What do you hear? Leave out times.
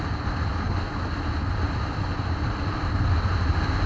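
Motorcycle cruising at steady speed: constant wind rush over a bike-mounted microphone with the engine's drone underneath.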